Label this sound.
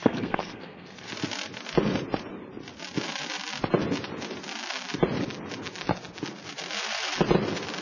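fireworks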